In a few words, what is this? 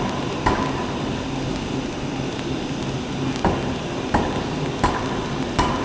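forging hammer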